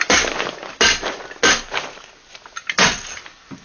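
Hammer stapler struck against wooden wall studs about four times at uneven intervals, driving staples through 6-mil polyethylene vapor barrier sheeting.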